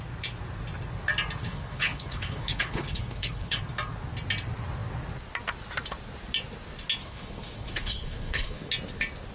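Wood fire crackling with irregular sharp ticks over a low steady rumble; in the second half, a metal spoon clinks against a stainless steel bowl while stirring batter.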